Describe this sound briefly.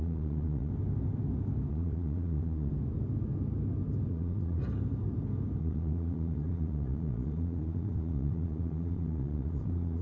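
Steady cabin noise of a twin-turboprop airliner in flight: a constant low drone from the propellers and engines.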